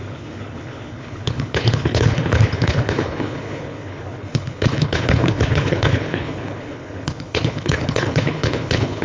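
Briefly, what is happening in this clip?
Consumer firework battery (cake) firing shot after shot.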